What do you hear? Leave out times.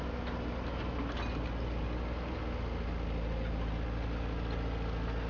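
Diesel engines of a Bobcat T190 compact track loader and a mini excavator running steadily. Several sharp clanks of the excavator's bucket working broken concrete slabs are heard along the way.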